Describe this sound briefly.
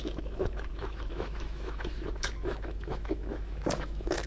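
Close-miked crunching and chewing of fibrous bamboo shoot: many crisp bites and wet mouth clicks, with a few louder crunches.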